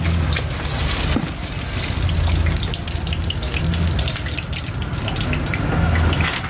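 An egg frying in hot oil in a wok, sizzling with a dense crackle of small pops, over a low rumble.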